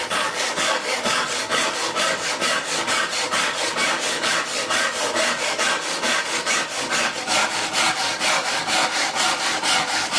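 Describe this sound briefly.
A chisel being worked into a mortise in a pine beam, in three short bursts of strokes.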